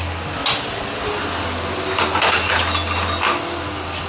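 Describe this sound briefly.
Workshop handling noises over a steady low hum.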